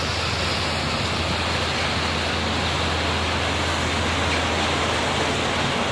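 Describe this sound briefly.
Small fishing boat's engine running as it motors along the harbour.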